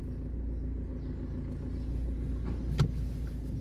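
Steady low rumble of a car's engine and road noise heard from inside the cabin while driving, with one sharp click about three seconds in.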